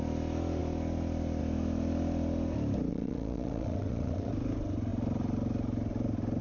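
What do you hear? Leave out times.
Honda XR dirt bike's single-cylinder four-stroke engine running steadily under load while climbing a muddy trail.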